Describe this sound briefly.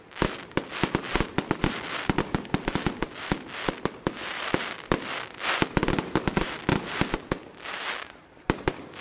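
Aerial fireworks display: a dense, continuous barrage of shells bursting.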